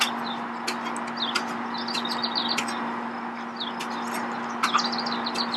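Small birds chirping repeatedly in the background while a long-handled spade chops into the packed infield clay around a buried home plate, giving a few sharp strikes, the loudest about four and a half seconds in. A steady low hum runs underneath.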